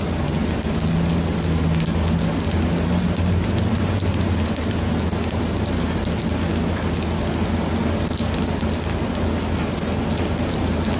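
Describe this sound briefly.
Freshly roasted peanuts cooling on newspaper, giving off sparse small ticks and crackles.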